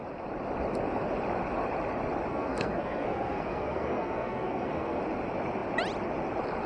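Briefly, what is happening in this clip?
River water rushing steadily over a streambed.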